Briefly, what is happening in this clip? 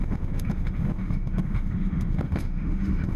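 Steady low rumble of a kick scooter rolling fast over a gravel trail, picked up by a camera mounted on the scooter, with small rattles and knocks from the rough surface.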